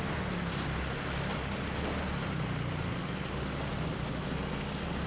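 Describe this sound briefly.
Yamaha automatic scooter's small single-cylinder engine running steadily at riding speed, heard from the rider's seat, with wind noise on the microphone.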